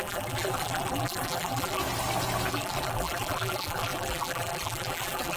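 Fish curry simmering faintly in a pan on a gas stove, with scattered small bubbling pops over a steady low hum.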